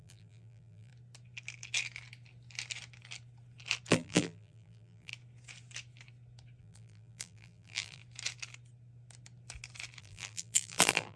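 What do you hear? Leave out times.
Small metal parts of a cassette deck being handled while the capstan motor and its mounting plate are taken out of the chassis: scattered light clicks and scrapes with a few sharper metallic knocks, over a steady low hum.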